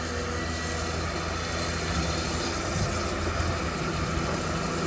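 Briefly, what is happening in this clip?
Caterpillar 320D excavator's diesel engine running steadily under load as the machine swings and moves its arm, with a few sharp knocks.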